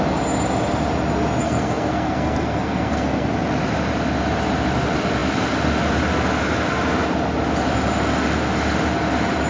Porto, Francisco de Sá Carneiro Airport (OPO), outside of the departure terminal - morning runway ambience
waiting with other passengers for getting access to the plane. swish of the plane engines, hum of all the different machinery and vehicles operating on the runway. drops of water reverberated of the terminal walls.